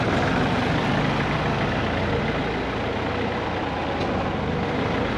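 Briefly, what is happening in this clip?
Tractor engine running.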